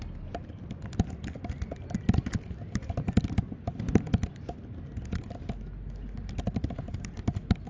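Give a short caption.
Typing on a computer keyboard: irregular runs of key clicks with short pauses between bursts.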